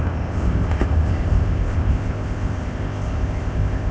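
Room tone: a steady low rumble with a faint click about a second in.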